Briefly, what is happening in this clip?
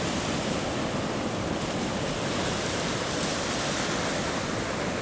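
Baltic Sea surf: small waves breaking and washing up a sandy beach in a steady rush, with wind on the microphone.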